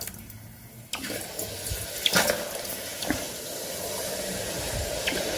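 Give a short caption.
Molten copper poured from a crucible into a pot of water, sizzling and hissing steadily with scattered crackles and pops as it quenches.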